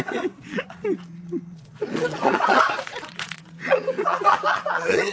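Several people laughing and snickering in short bursts.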